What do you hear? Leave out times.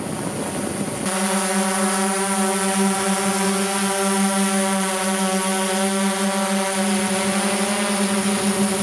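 Multirotor drone's motors and propellers humming steadily at a constant pitch, heard from the camera on board.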